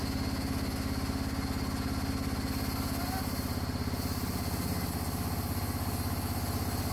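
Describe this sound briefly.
Sawmill band saw running steadily while its blade cuts lengthwise through a crooked mahogany log, a continuous machine hum with the cutting noise over it.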